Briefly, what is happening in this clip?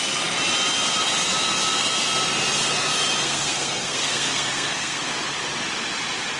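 Boeing C-17A Globemaster III's four Pratt & Whitney F117 turbofan engines whining as the aircraft taxis past.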